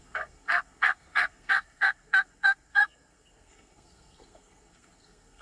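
Rio Grande wild turkeys calling: a run of nine short, evenly spaced calls at about three a second, then a loud gobble bursting out near the end.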